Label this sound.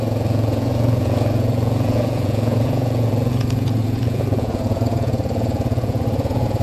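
ATV engine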